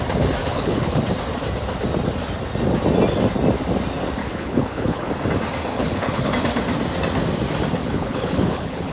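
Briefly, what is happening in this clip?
Intermodal freight train's cars rolling past at steady speed: wheels rumbling and clacking over the rail joints.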